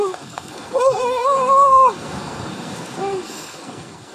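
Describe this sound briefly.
Surf washing in below a rocky shore, a steady rushing background.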